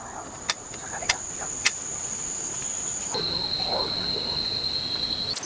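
Forest insects droning steadily at a high pitch; the drone drops to a lower pitch abruptly a little past halfway. Three sharp clicks come in the first two seconds.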